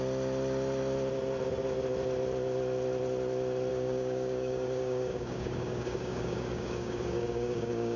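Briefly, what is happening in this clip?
Motorcycle engine heard from on board while riding, its pitch climbing slowly under throttle and dipping sharply several times as the rider shifts gears or rolls off the throttle.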